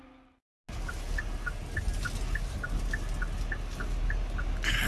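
Truck engine and road rumble heard inside the cab while driving, starting abruptly about a second in, with a regular series of short high chirps, about three a second, alternating between two pitches. A short hiss comes near the end.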